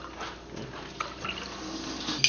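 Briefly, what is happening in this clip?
Canned energy drink being poured from an aluminium can into glass tumblers, liquid trickling into the glass.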